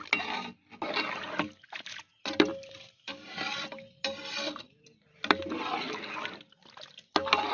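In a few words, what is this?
pouring water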